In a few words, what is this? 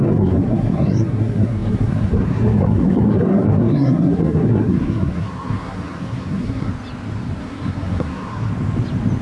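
wind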